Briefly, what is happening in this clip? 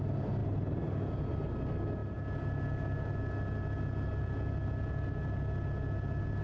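Turbine helicopter running on the ground with a steady whine.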